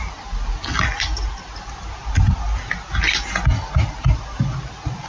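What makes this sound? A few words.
computer mouse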